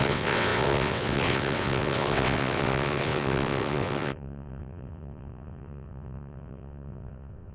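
Off-road racing trucks' engines revving hard and loud as the trucks race past and launch over a jump, the pitch rising and falling. About four seconds in, the sound cuts abruptly to a much quieter, muffled engine rumble.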